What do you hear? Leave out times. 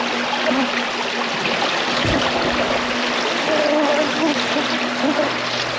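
River water running steadily, with a few faint short calls and one soft knock above it.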